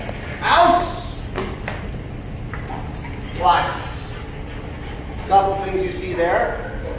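A man's short spoken commands to a dog, with a few light metallic clinks from the dog's chain leash and prong collar.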